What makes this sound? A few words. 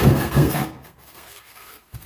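rasp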